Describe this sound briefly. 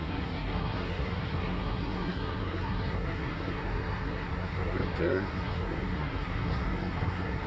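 Steady outdoor background noise with a low hum.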